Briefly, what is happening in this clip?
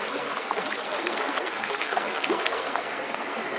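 Shallow rocky stream running, a steady sound of flowing water.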